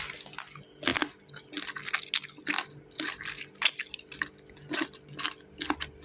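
Someone chewing a crisp pickled green chili, with short irregular crunches about twice a second; the crunch shows the three-day pickle is still crunchy.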